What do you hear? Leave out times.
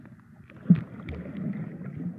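Muffled water sloshing and gurgling heard from underwater.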